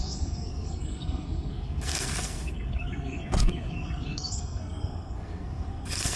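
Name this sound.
toy wagon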